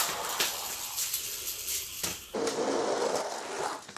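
Hot Wheels Monster Jam toy trucks rolling on plastic track and out of the loops: a scraping roll of small plastic wheels on plastic, with several sharp clacks.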